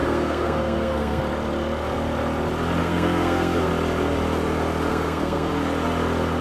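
Motorbike engine running steadily on the move, getting a little louder from about three seconds in, with a single click about one and a half seconds in.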